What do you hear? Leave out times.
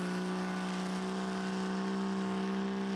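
Pickup truck doing a burnout.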